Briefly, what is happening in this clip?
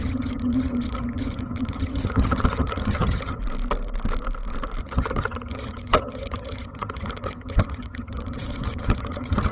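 Mountain bike riding along a rough dirt trail: a steady low rumble and hum, with frequent sharp knocks and rattles as the bike goes over bumps.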